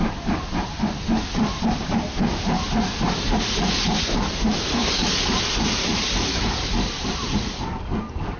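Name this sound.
steam locomotive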